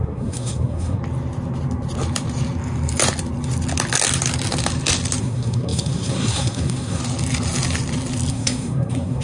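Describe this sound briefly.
Plastic shrink wrap being torn and peeled off a boxed album, crinkling in short crackles, over a steady low hum.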